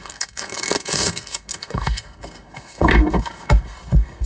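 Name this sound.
plastic packaging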